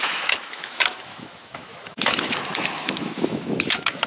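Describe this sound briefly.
Old Swiss bolt-action rifle being worked and fired from a bench rest.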